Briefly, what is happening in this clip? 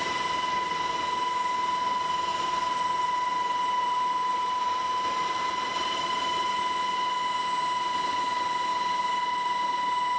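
Aircraft engine noise heard from inside the cabin in flight: a steady, high-pitched turbine whine over a constant rushing noise.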